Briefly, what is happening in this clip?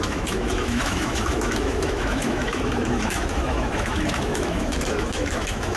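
A flock of domestic pigeons cooing steadily while feeding on the ground, with many short clicks and wing flaps as birds peck, flutter and land.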